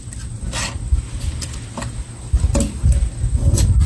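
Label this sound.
chain sharpener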